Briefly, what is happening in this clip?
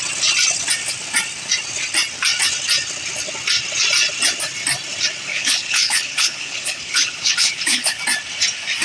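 Hitachi diesel locomotive approaching and passing under power.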